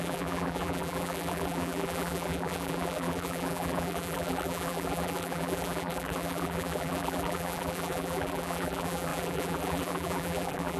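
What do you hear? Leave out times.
Loco-hauled sleeper train in motion.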